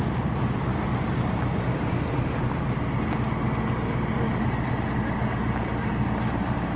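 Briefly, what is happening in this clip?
Large diesel truck engine idling steadily, a low even hum with no change in speed.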